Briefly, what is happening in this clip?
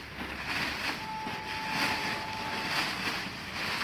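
Rustling and crackling of dried leaves and plastic sacks being handled as a cricket-rearing box is emptied.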